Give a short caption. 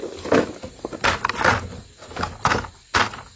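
Machete chopping repeatedly into a green bamboo culm laid on a wooden beam, splitting it lengthwise into strips to open it out flat.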